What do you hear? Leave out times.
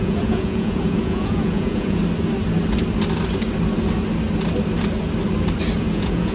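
Steady low rumble and hum inside the cabin of a Boeing 737-900 with its engines running.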